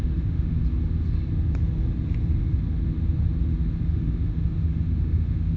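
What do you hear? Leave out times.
Airliner cabin noise in flight: the steady low drone of the wing-mounted turbofan engine and rushing airflow, heard inside the cabin.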